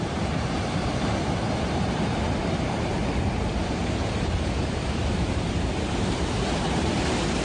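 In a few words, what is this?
ocean waves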